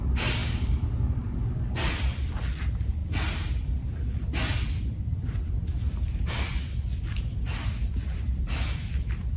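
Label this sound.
breathing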